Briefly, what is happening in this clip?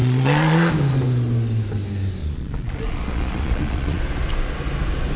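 An off-road vehicle's engine revving up and down under load.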